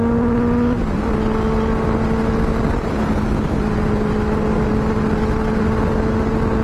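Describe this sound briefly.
Benelli motorcycle engine pulling at cruising speed.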